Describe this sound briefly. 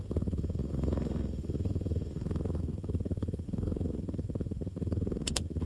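Domestic cat purring steadily, a continuous low rumble.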